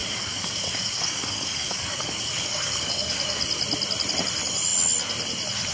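Crickets chirping in a steady, fast-pulsing high trill, with faint footsteps on a dirt path.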